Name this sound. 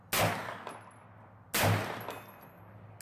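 gunshot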